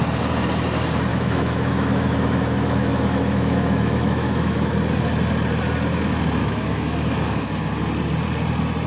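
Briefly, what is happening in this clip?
Sonalika DI-50 RX tractor's diesel engine running steadily under load while pulling a rotary tiller through flooded paddy mud. It is somewhat softer in the latter half.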